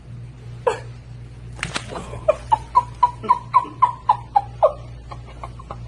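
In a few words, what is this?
laughter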